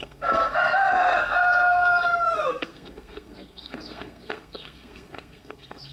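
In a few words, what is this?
animal call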